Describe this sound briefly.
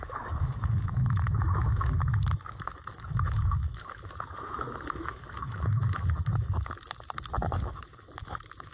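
Underwater sound on a shallow coral reef.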